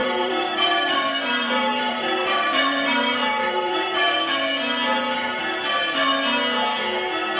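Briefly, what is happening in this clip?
Church tower bells rung full-circle in English change ringing, heard from inside the tower below the bells: a steady, unbroken stream of strikes falling in repeated rows that step down the scale.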